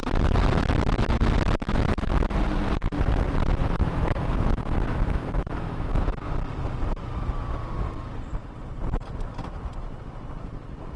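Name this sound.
motorcycle engine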